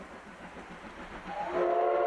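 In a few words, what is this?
steam whistle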